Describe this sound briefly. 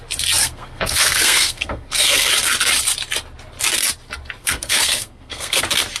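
Masking tape being peeled and torn off a cellular honeycomb blind in a series of short, irregular ripping pulls.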